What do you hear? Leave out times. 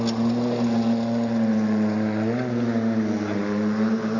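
Opel Corsa rally car's engine running hard at high revs on a muddy slalom course, the engine note held fairly steady.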